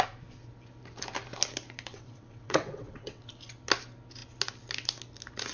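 Thin anti-static plastic bag crinkling as it is handled, with irregular sharp crackles, then scissors cutting into it near the end.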